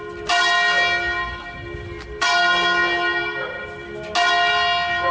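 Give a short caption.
Church bells in a brick belfry ringing.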